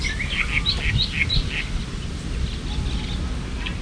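Small birds chirping: a quick run of short, high chirps in the first couple of seconds, then a few fainter ones, over a steady low outdoor rumble.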